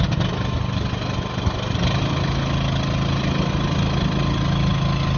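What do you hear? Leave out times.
AGROTK YF2-380 mini stand-on skid steer's engine running steadily, its pitch stepping up and down several times as the loader arms and bucket are worked.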